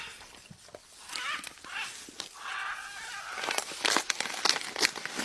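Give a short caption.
Blue-and-yellow macaw giving several short calls.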